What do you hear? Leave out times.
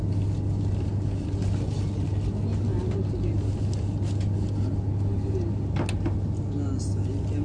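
Steady low running hum inside a moving train carriage.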